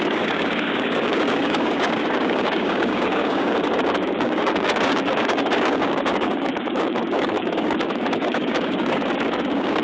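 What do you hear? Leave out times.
Motorcycle riding at road speed: a steady rush of wind on the microphone over the running engine, with no sudden changes.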